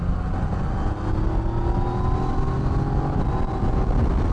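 Yamaha Tracer 900 GT motorcycle's three-cylinder engine pulling under load, its note rising steadily as the bike accelerates through an overtake. Heavy low wind rumble is on the helmet microphone.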